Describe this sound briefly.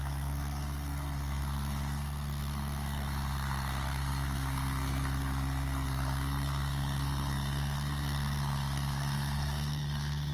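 New Holland TD80 tractor's four-cylinder diesel engine running steadily under load as it pulls a blade through paddy-field soil.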